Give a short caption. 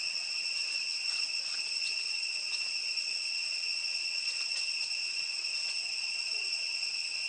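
Steady, high-pitched drone of a forest insect chorus, an even hum on two high pitches that does not let up.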